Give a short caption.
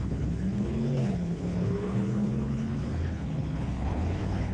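V8 engine of a 4x4 pickup truck racing on a dirt autocross track, heard loud from inside the cab. It revs hard and its pitch rises and falls repeatedly as the throttle is worked through the corners, dipping sharply a few times.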